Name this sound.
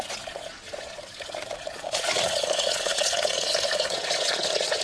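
water tap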